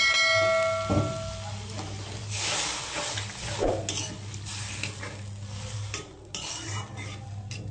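A metal spatula stirring and scraping potatoes and tomatoes in a watery curry in an aluminium kadai, the pan sizzling. Near the start a sharp metal clang rings on for about a second and a half, with a single knock about four seconds in.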